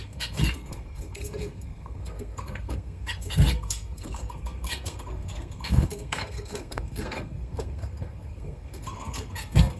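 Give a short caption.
Young Gouldian finches bathing in a clip-on plastic bird bath: faint, scattered small splashes and wing flutters in shallow water, with a few soft bird chirps.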